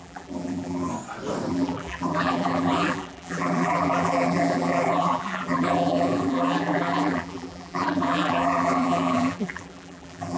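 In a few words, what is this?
dog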